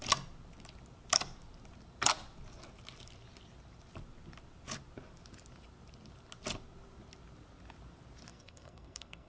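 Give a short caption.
Fishbowl-bead slime being pressed, squeezed and stretched by hand: irregular crunching and crackling clicks from the plastic beads, bunching up in the harder squeezes.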